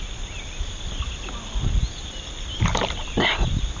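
A hooked crappie splashing at the surface as it is reeled to the kayak and lifted from the water, a few quick splashes about three seconds in, over a low rumble of wind on the microphone.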